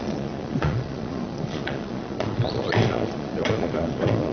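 A car door shuts right at the start, then a few scattered knocks and clicks as people get out of the car, with small birds giving short chirps.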